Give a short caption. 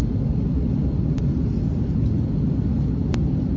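Airliner cabin noise: a steady low rumble of the jet engines and airflow, with about three faint clicks.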